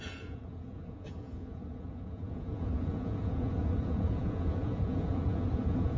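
Low, steady road rumble inside a moving car, picked up by a phone's microphone. It grows louder about halfway through, with a brief small click near the start.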